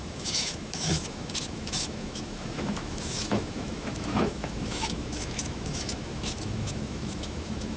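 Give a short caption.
Plastic palette knife scraping and smearing thick acrylic paint across a smooth surface in faint, irregular strokes.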